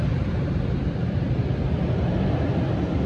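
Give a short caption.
AVW tunnel car wash heard from inside the car: the spinning red cloth wraparound brushes scrub along the car's side with a dense, steady rumble.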